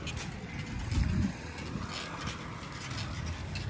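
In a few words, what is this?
car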